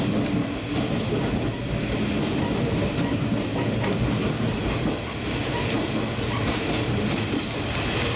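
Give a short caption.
Diesel train running steadily along the track: a continuous rumble of the engine and wheels on the rails, with occasional clacks over rail joints.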